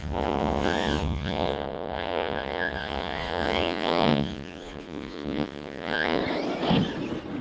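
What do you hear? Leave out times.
Team Corally Kronos XTR 6S brushless RC truck being driven hard over dirt and grass: the motor's whine rises and falls with the throttle over tyre and dirt noise.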